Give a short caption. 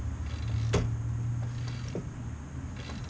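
Clutch pedal being pressed and released.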